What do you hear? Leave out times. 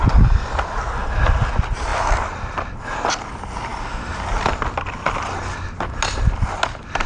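Footsteps scuffing and crunching across loose, freshly graded dirt while a long reel tape measure is walked out.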